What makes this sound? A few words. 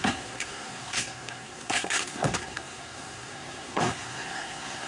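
machete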